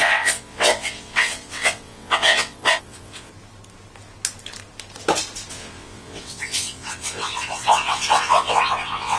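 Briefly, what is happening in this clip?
Kitchen clatter of bowls and utensils, sharp clicks and knocks.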